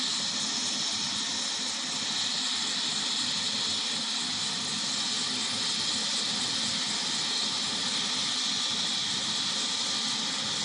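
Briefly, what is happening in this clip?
Turbine helicopter running on the ground with its main rotor turning, a steady engine whine over rotor noise that holds even throughout without spooling up for liftoff.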